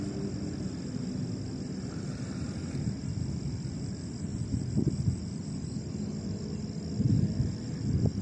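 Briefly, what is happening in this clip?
Crickets trilling steadily at two high pitches over a low rumbling background.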